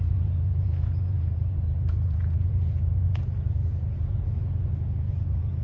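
Steady low rumble with a few faint clicks.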